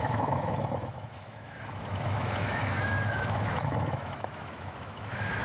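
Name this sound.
car interior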